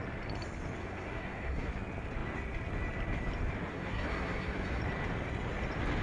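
Riding noise on a bicycle-mounted mini action camera: wind rushing over the microphone and steady tyre rumble on the paved path.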